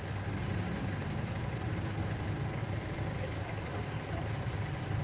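A diesel engine idling steadily under the steady rush of diesel fuel running from a pump nozzle into a vehicle's tank.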